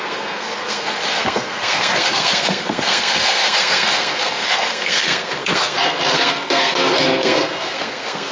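Hands pressing and turning a salmon fillet in panko breadcrumbs in a plastic bowl: a gritty rubbing and rustling of the dry crumbs, with louder, irregular scraping strokes from about four and a half seconds in.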